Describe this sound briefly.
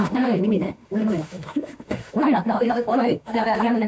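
Speech: women talking in a language the recogniser could not transcribe.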